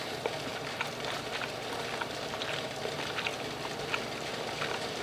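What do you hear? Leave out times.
Pot of water at a rolling boil, a steady hiss with irregular small crackles and pops.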